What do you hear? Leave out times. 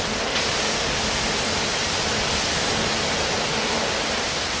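Heavy rain pouring down in a steady, even hiss.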